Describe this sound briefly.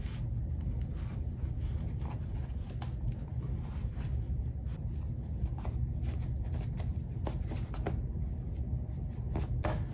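Handling noises of a flexible armor panel in a black fabric carrier being slid, pressed flat and picked up: scattered light rustles and taps over a low steady hum.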